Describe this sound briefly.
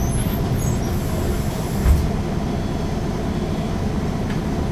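MAN NG 313 articulated bus with a Voith automatic gearbox idling.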